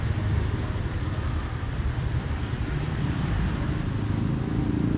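Steady low rumble of passing street traffic, with one vehicle engine coming up and growing louder near the end.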